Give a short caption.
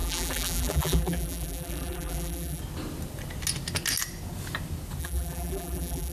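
Small clicks and taps of a vintage 1960s perpetual flip calendar being handled.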